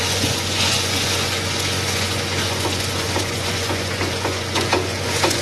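Buttered bread sandwich sizzling steadily in butter on a hot non-stick tawa, with a few light clicks of a knife spreading butter on top near the end.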